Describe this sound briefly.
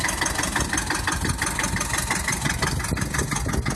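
Deutz 40 tractor's diesel engine idling steadily with an even, rapid run of firing beats.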